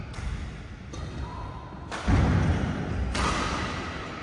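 Badminton rally: rackets striking the shuttlecock about four times, roughly a second apart, each hit a sharp crack with a short echo, and players' feet thudding on the court, loudest about two seconds in.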